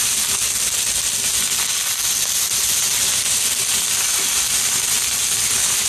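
Jumbo shrimp sizzling steadily in oil on a hot Blackstone griddle flattop, with a few faint clicks as they are turned over.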